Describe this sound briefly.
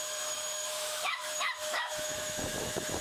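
Vacuum cleaner motor running with a steady high whine, and a Lhasa Apso puppy barking and yipping at it in short bouts.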